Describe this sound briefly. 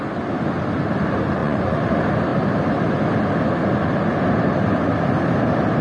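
Ocean surf washing up onto a beach.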